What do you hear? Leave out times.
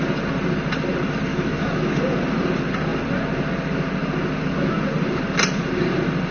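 Go-kart running steadily on the track, a constant motor drone.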